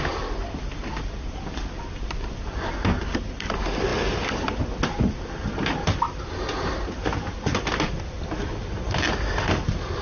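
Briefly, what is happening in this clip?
Irregular light taps, clicks and rustles of a cat batting at and rolling among electrical cables on a wooden floor, with a few sharper knocks scattered through.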